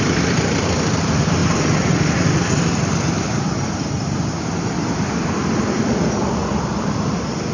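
Steady rumble and hiss of road traffic, swelling slightly about one and a half to two and a half seconds in and then easing off.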